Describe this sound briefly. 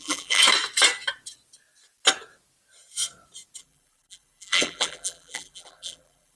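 Light metal clicks and clinks of a sheet-metal cover being handled and pressed into place against a small lawn mower engine's cylinder. There are scattered taps.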